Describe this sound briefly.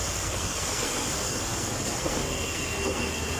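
Motor vehicle wading through street floodwater: a steady rush and swish of water over a low engine rumble.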